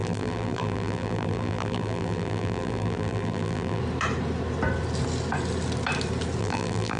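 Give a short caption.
Onions sizzling in hot oil in a stainless steel pot as a wooden spoon stirs them, with scattered sharp taps and scrapes of the spoon against the pot.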